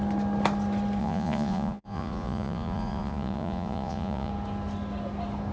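A steady machine hum, a low tone with a fainter higher tone above it, over background noise. A single sharp click comes about half a second in, and the sound cuts out for an instant about one and a half seconds in.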